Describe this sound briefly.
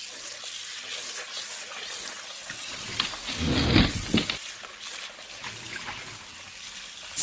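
Carbonated Red Bull energy drink fizzing and crackling in a glass.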